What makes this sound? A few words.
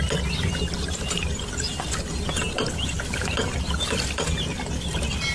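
toy hand pump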